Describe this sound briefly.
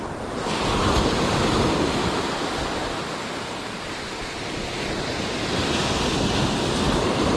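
Ocean surf breaking and washing up a sandy beach.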